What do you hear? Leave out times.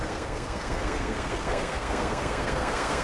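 Small waves washing and splashing over rocks, with a hooked redfish thrashing at the surface beside a landing net.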